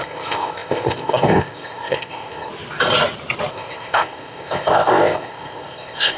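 Eating sounds: a mouthful of Samyang Buldak noodles being chewed and chopsticks stirring and tapping in the paper noodle cup, in short separate bursts about a second apart.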